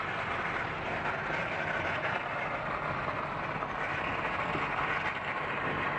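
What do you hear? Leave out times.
Dense barrage of firecrackers and fireworks going off all over the city, merging into one continuous crackling din with no single bang standing out.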